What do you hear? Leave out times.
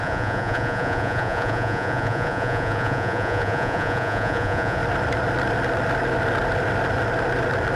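Twin PT6A turboprop engines and propellers of a Beechcraft King Air at high power, heard in the cockpit during the takeoff run and climb-out. It is a steady loud drone with steady whining tones.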